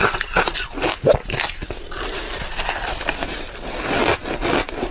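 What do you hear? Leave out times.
Crushed ice crunching in dense, continuous crackles as big mouthfuls are bitten and chewed, close to a clip-on microphone, with a metal spoon scraping and scooping through the ice.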